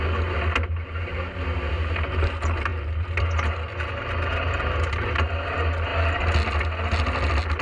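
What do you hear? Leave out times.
Rally car's all-steel Vauxhall 2.0 four-cylinder engine, heard from inside the cabin, working hard through a tight turn.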